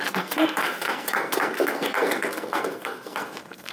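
A small audience clapping after a talk, a handful of people giving a short round of applause that thins out and fades near the end.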